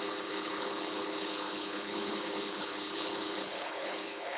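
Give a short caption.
Vertical belt grinder running steadily with a motor hum while a resin-stabilized cork handle scale is ground against the belt.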